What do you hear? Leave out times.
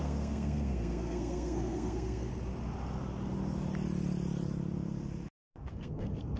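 Road traffic at a junction: car and motorcycle engines running with a steady hum, broken by two brief dropouts.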